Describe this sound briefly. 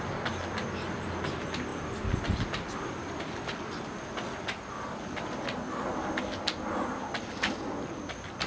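Sneakers landing and scuffing on an exercise mat laid over concrete during repeated squat jumps, as a string of short, irregular taps over steady outdoor background noise with a faint high hum.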